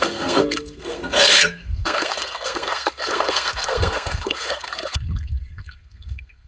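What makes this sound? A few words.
water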